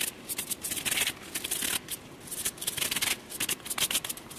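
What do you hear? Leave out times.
A brush scrubbing an aluminium plug in short bursts of scratchy strokes.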